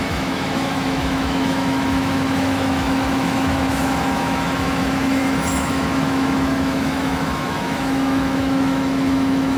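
Steady hum of an idling, powered-up Mori Seiki SL-35 CNC lathe, its hydraulic unit running with the chuck clamped, carrying one steady low tone.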